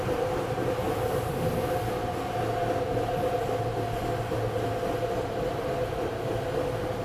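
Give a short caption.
SEPTA regional rail train heard from inside the passenger car while it runs: a steady rumble and hum of the wheels and running gear.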